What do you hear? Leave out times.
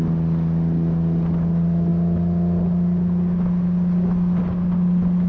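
BMW E30 320i's M20 2.0-litre straight-six engine and Scorpion exhaust on the move, heard from a microphone at the rear bumper.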